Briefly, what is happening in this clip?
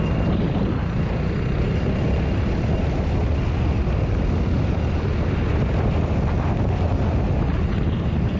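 Racing kart engine running hard and heard onboard, its note rising and falling as the kart laps, under a constant rush of wind and road noise.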